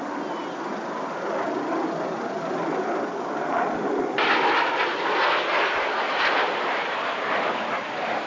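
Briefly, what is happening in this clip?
Jet fighter flying overhead.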